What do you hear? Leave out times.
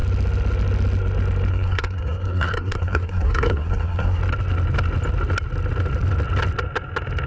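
Paratrike engine running steadily, loud on the onboard microphone.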